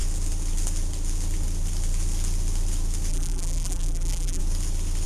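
Car engine running, heard from inside the cabin as a steady low rumble with a constant hum.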